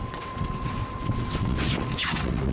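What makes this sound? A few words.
packing tape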